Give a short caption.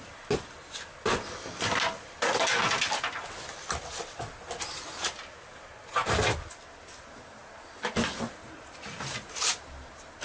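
Dry firewood sticks and branches knocking and clattering as they are dropped and handled beside a clay tandoor, in irregular bursts with short pauses between.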